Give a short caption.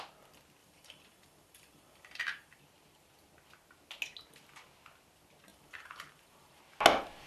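Eggs being cracked and separated by hand over a ceramic bowl: a few sharp, separate clicks and knocks of eggshell and pottery.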